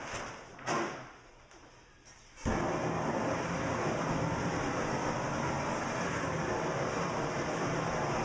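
After two brief swishes, a propane heat-shrink gun is lit with a sharp click about two and a half seconds in and then runs with a loud, steady rushing hiss of burning gas.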